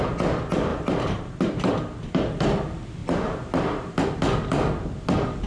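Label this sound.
hammer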